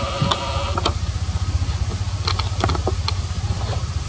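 A handful of light, sharp clicks and taps, irregularly spaced, over a steady low hum. A brief steady pitched tone sounds during the first second.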